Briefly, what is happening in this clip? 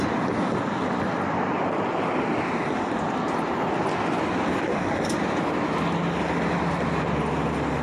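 Steady road traffic from cars passing on a street.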